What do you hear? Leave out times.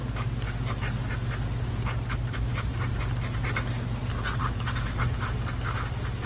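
Pen drawing and lettering on a sketchbook page, heard as faint scratching.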